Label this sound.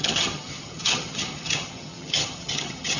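scratching post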